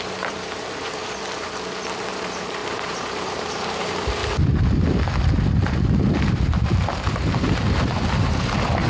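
A car driving along a gravel road toward and past the microphone: a low, uneven rumble from about halfway through, after a quieter stretch of steady faint noise with a low hum.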